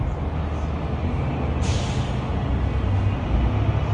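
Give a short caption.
City traffic.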